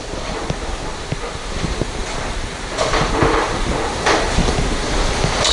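Jazzy Elite HD power wheelchair turning in place under its electric drive motors, running quietly, with footsteps of someone walking alongside on a hard floor.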